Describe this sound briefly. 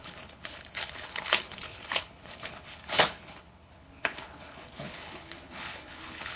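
Plastic mailer bag being handled and crumpled, crinkling, with a few sharp clicks.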